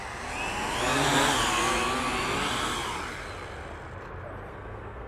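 Small quadcopter drone's electric motors and propellers whining, the pitch wavering up and down as the throttle changes; loudest about a second in, then fading away as the drone comes down onto the snow.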